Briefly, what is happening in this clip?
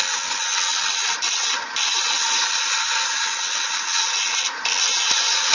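Drill press spinning a wooden blank while a chisel cuts into it as a makeshift lathe: a steady scraping hiss of the cutting over the motor's hum.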